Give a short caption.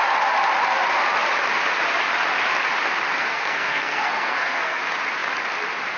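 Large audience applauding.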